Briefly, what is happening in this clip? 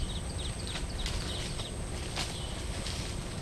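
Wind buffeting the microphone in a loud, rough rumble.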